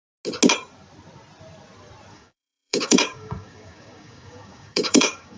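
Computer mouse clicked three times, about two seconds apart, each click a quick double tick of the button going down and coming back up.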